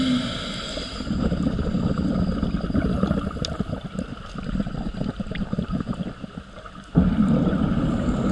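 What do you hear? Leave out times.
Underwater sound of a scuba diver breathing through a regulator.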